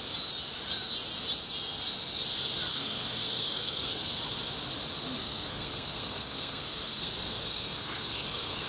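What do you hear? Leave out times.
Robust cicada (minmin-zemi) singing.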